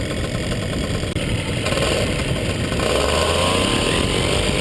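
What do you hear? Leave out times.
120cc paramotor engine running steadily as the pilot descends.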